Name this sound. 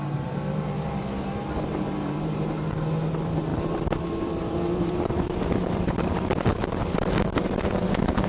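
outboard motor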